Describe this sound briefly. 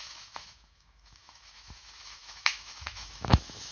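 Bubble wrap crinkling and popping as a dog bites and chews it: irregular sharp pops, about a dozen.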